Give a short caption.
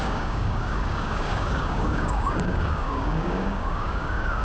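City street traffic with a steady rumble.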